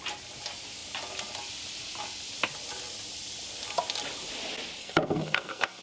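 Baking soda and white vinegar fizzing in a kitchen sink: a steady crackling hiss of bubbles as the two react. About five seconds in, a few louder knocks as the vinegar bottle is handled and set down on the wooden counter.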